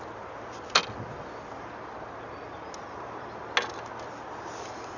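Small fishing tackle being handled on a side tray: two sharp clicks about three seconds apart, the first the louder, with a couple of fainter ticks, over a steady faint background hiss.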